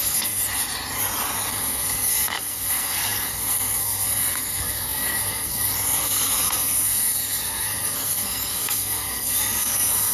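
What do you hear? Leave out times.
Oxy-fuel burning torch flame hissing steadily as it heats a truck's wheel nuts to free them.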